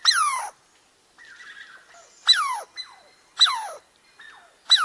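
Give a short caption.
Squirrel calling.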